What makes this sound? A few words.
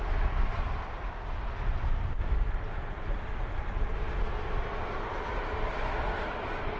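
jet engine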